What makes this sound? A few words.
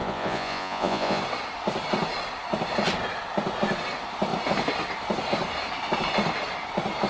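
freight train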